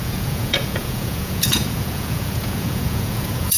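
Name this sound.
hand tools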